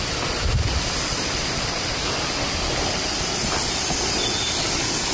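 Steady high-pitched hiss of forest background sound, with one soft low thump about a second in.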